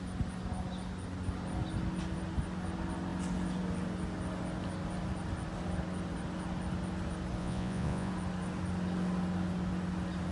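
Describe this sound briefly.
An engine running steadily: a low, even hum that slowly grows louder.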